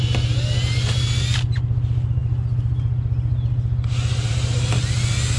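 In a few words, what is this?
cordless drill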